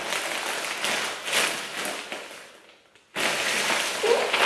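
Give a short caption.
Thin plastic mailing bag being ripped open by hand and crinkled, a rough crackling and tearing in repeated pulls.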